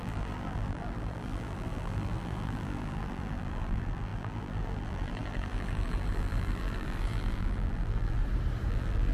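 Low, steady rumble of motor traffic on a seaside road, with wind buffeting the microphone; it grows louder in the second half.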